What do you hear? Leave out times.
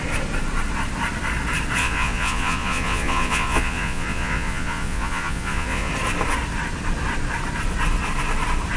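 A round makeup-style mop brush dabbing and scrubbing acrylic paint onto hardboard: a steady scratchy rustle broken by many light taps.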